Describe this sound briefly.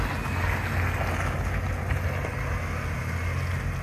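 Jeep Wrangler Unlimited engine running at low revs as it crawls over rock ledges.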